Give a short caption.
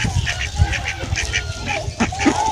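Domestic waterfowl calling: many short calls in quick succession.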